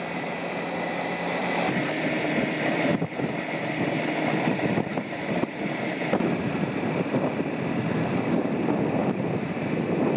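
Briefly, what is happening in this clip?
Motorcycle engine running steadily at road speed on a dirt road, with wind noise on the microphone.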